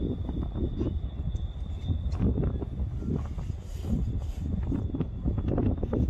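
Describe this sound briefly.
Footsteps on the wooden boards of a timber footbridge, with wind rumbling on the microphone.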